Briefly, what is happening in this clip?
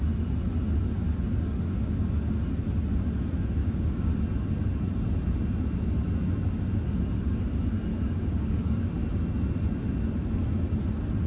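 Steady low cabin roar of an Airbus A380-861 climbing after takeoff, its four Engine Alliance GP7200 engines at climb power together with airflow over the fuselage, heard inside the cabin.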